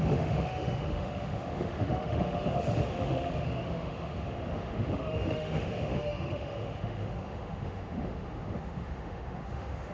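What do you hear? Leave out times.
Sydney double-deck electric train pulling into the platform alongside, its wheels clacking over the rail joints as the cars pass.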